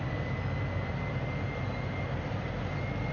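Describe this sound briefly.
A Caterpillar D10R crawler dozer push-loading a Caterpillar 631E wheel tractor-scraper: heavy diesel engines running hard under load, with a steady high whine that wavers slightly in pitch.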